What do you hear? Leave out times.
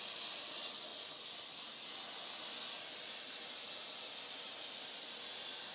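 Plasma arc of a Torchmate 4800 CNC plasma table cutting sheet metal with freshly changed consumables: a steady hiss that starts suddenly as the arc fires and holds through the cut.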